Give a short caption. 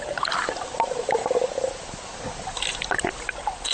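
Muffled water sound picked up by a submerged camera in murky river water.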